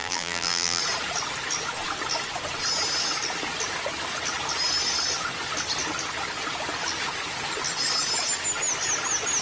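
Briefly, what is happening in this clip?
Running water trickling steadily.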